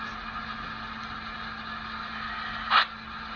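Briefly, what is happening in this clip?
Sound-equipped Sn3 scale K-27 steam locomotive model moving off slowly, its sound decoder playing a steady hiss and hum through the small onboard speaker.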